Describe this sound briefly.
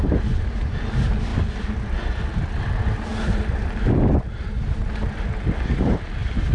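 Wind buffeting the microphone over the rumble of a Trek Stache hardtail's plus-size tyres rolling on dirt singletrack, with knocks and rattles from the bike over bumps.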